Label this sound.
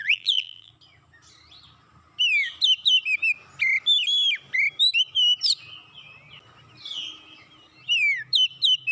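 magpie-robin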